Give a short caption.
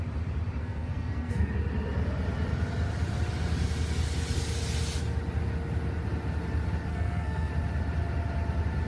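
An idling engine.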